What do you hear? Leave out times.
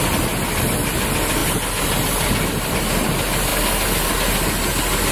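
Small narrow-gauge diesel shunting locomotive running, a steady low engine drone under a loud continuous hiss.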